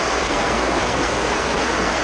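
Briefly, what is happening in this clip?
River water rushing steadily over rocks in a mountain tailwater: an even, unbroken rush.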